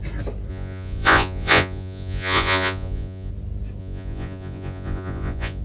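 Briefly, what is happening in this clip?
Marking tools scratching lightly on a wooden broom-handle blank.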